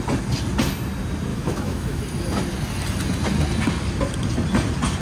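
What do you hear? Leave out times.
Passenger coaches of a rake being shunted, rolling past close by. There is a steady wheel rumble with many irregular clacks over the rail joints, and now and then a faint brief squeal from the wheels.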